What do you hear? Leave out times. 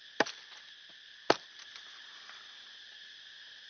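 A knife chopping a green plant strip against a wooden log: about ten sharp, separate chops at irregular intervals, some in quick pairs. Insects buzz steadily in the background.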